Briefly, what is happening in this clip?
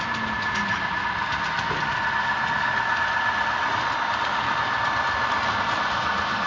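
Model Santa Fe diesel locomotives (a C44, SD45-2 and SDP40F) running past at close range, giving a steady engine-like drone with a whine on top that grows a little louder as they approach.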